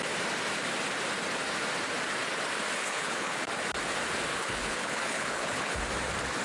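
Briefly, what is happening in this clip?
Surf breaking on a sandy beach: a steady rush of waves.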